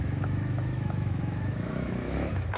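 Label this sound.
motorcycle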